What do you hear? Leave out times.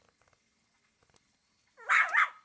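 Shih tzu puppy barking.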